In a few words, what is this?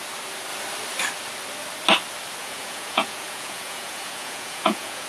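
soldering iron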